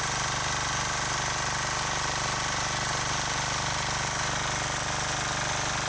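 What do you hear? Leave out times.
Rotakt walk-behind rotary tiller's engine running steadily as its tines churn through the soil.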